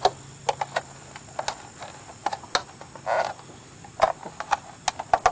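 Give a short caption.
Steady high chirring of crickets and other insects. Over it come sharp clicks and crinkles from a clear plastic meat tray being handled: a few early on.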